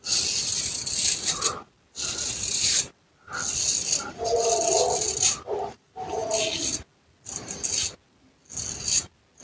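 Parker Variant adjustable double-edge safety razor, set to 3 with an Elios stainless blade, scraping through lathered stubble on the face. It comes as a series of short strokes with brief gaps between them.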